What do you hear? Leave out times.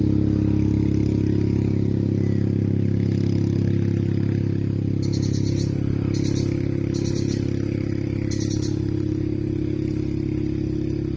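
A motor engine running steadily, slowly fading.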